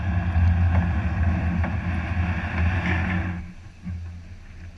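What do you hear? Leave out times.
Strong wind buffeting the microphone, with breaking surf and a few sharp snaps.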